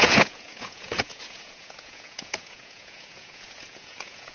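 Leaves and brush rustling against each other as the forest undergrowth is pushed through: one loud, brief rustle at the start and a smaller one about a second in, then only faint scattered crackles in the leaf litter.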